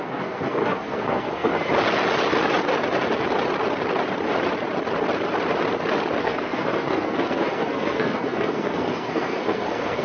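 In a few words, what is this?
train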